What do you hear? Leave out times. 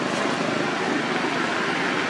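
Steady outdoor background noise with no clear pitch.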